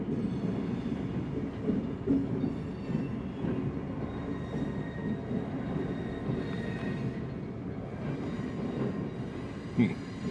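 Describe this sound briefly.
Lake State Railway freight cars rolling past, a steady rumble of steel wheels on rail with faint high wheel squeal.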